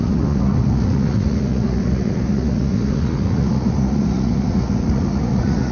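Sunkid Heege Butterfly ride car running along its metal rail, a steady low rumble with a hum.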